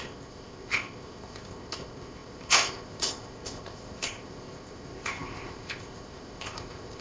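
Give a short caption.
A person chewing sauced ribs, with irregular wet smacks and clicks from the mouth.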